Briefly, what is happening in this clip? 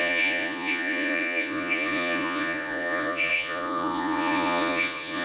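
CNC router spindle running with a V-bit engraving into an MDF board: a steady whine over a light cutting hiss, with occasional small ticks.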